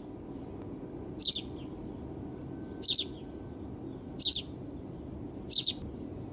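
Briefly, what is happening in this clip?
Sparrow chirping.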